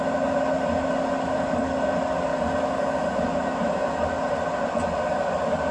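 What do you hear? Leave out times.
BIBO Touch X dual-extruder 3D printer running a print: the motors drive the print head in a steady whine of several held tones, over the even whir of the print-head cooling fans.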